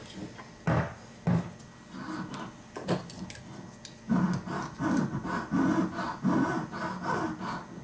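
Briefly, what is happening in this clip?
Jeweler's saw cutting through a cast gold sprue held on a wooden bench pin.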